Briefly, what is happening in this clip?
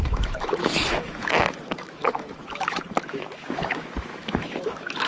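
Small waves lapping and slapping irregularly against the side of an inflatable float tube on open water, with occasional low wind buffets on the microphone.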